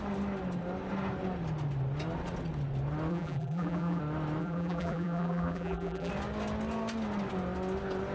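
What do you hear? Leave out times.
Rally car engine heard from inside the cockpit, driven hard at high revs.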